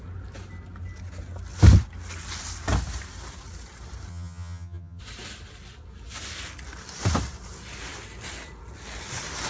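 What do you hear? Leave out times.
Plastic shopping bags rustling and knocking as they are lifted out of a shopping cart and set down, with several sharp knocks.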